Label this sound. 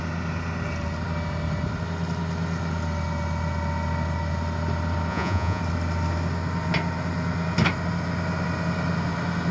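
excavator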